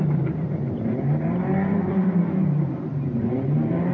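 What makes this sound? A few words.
car engine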